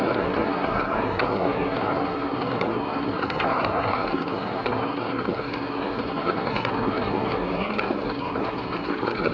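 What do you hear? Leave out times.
Steady wind and road rumble picked up by a camera mounted on a bicycle's handlebar while riding uphill, with a few sharp small clicks and rattles from the bike.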